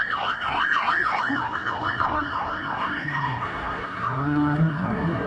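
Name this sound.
police siren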